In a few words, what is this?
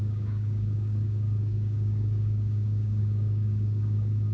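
hum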